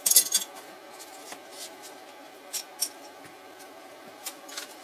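A short crackle of the instruction booklet's paper page about half a second in, then a few light scattered clicks of plastic LEGO Technic pieces being picked from a loose pile.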